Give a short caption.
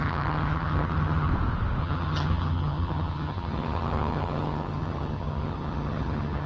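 Steady road noise from a moving car.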